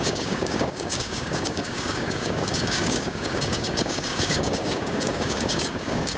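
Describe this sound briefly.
Safari vehicle driving along a rough bush track: a steady engine drone with constant small rattles and knocks from the bodywork.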